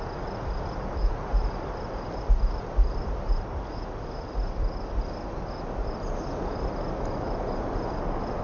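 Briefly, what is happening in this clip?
Crickets chirping in a steady pulsing trill, with a few short bird chirps over a constant low rumble of distant traffic. Occasional low thumps from wind on the microphone.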